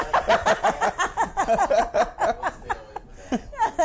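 A man and a woman laughing hard together, in quick repeated ha-ha's; the laughter eases off about two and a half seconds in and picks up again near the end.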